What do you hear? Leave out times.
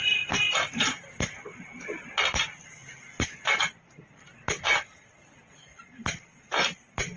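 Hand metal snips clipping the lugs off a stack of lead-acid battery plates: about twenty sharp metallic clicks and clinks at uneven intervals, with short pauses.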